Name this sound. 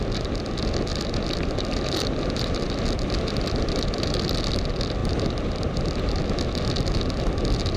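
wind noise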